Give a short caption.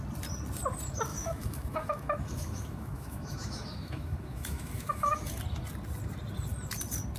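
Bantam hens clucking.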